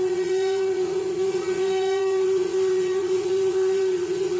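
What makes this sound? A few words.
CNC router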